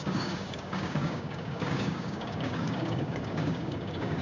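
Diesel locomotives of a CSX unit coal train, an SD70MAC and a GE AC4400CW, with their engines running as the train moves slowly. Irregular clicks and clanks of wheels and couplers over the rails come about every half second to second.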